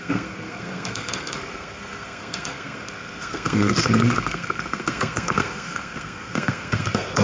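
Computer keyboard keys clicking in short quick runs as a search query is erased and retyped. Two brief low murmurs of a voice come in, about three and a half seconds in and near the end.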